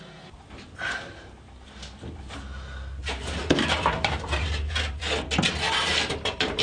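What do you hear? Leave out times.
A loose, rusty metal floor panel in a 1940 Chevy truck's cab is worked free and lifted out, scraping and clattering against the floor frame.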